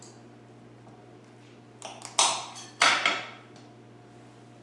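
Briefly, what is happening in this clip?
A kitchen knife cutting through stuffed celery stalks onto a plastic cutting board.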